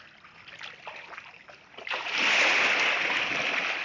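Light splashing and sloshing of pool water, then about halfway through a sudden big splash that turns into loud churning water to the end.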